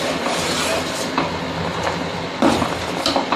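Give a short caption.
A steel ladle stirring milk and black chickpeas boiling in a stainless steel pan, scraping and clinking against the pan over a steady hiss, with a few sharp clinks.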